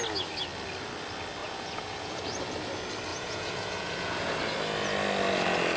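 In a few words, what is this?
model airplane engine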